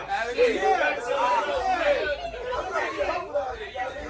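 Several men talking over each other in lively, overlapping chatter, with no single clear speaker.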